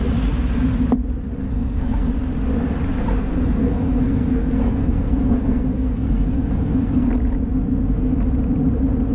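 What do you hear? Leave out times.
Wind rushing over a bicycle-mounted camera's microphone, with tyre rumble on asphalt and a steady low hum, while the bike is ridden along a road.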